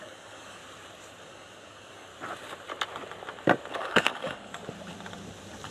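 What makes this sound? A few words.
fish splashing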